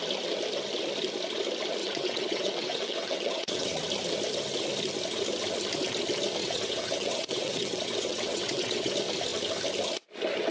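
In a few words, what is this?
splashing water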